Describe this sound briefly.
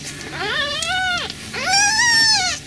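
Newborn kittens, one day old, mewing while they scramble over each other for teats as they nurse: three high, thin mews, each rising and falling in pitch with a slight waver, the last two close together.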